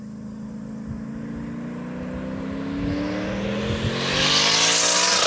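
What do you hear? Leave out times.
An LS-swapped Pontiac Fiero's V8 engine accelerating hard toward the camera, its pitch climbing as it gets louder.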